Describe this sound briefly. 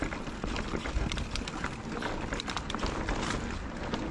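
Mountain bike riding fast down a dirt forest trail: tyres rolling over dirt and roots, with the bike's chain and frame rattling and clicking over the bumps, and wind buffeting the camera microphone.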